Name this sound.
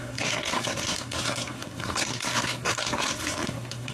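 plastic bag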